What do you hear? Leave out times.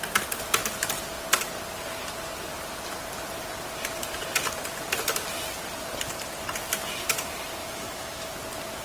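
Typing on a MacBook laptop keyboard.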